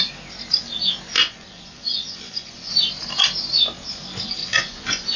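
Small craft scissors snipping around a stamped paper cutout: faint snips and paper rustling, with a few sharper clicks of the blades, about one and three seconds in.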